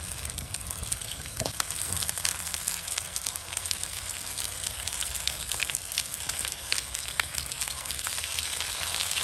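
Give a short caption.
Minced meat and potato patties shallow-frying in hot oil in a pan, a dense steady sizzle with fine popping.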